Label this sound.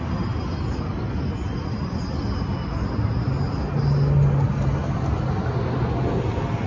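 crossing bell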